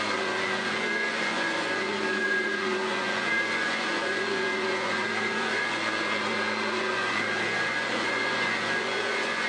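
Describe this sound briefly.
A 1990 Eureka Model 1432 upright vacuum cleaner running steadily on carpet, its motor giving a constant whine whose pitch wavers slightly as it is pushed back and forth.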